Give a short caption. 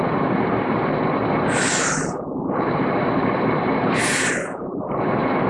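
A person's staged inhalation through the mouth.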